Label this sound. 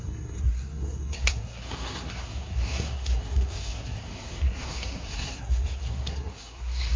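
rubbing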